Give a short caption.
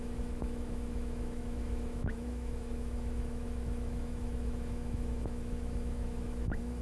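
Steady electrical hum with sharp clicks at irregular intervals, about seven in all.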